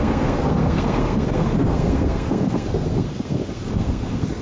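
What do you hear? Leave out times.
Thunderstorm.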